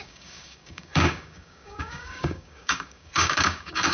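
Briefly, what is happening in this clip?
A cat meowing, three short calls.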